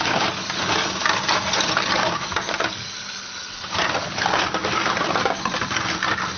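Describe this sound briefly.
Household noise.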